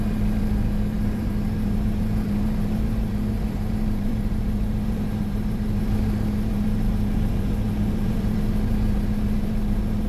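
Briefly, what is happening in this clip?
Steady, loud drone of an aircraft's engine heard from inside the cabin, a constant low hum that holds the same pitch throughout.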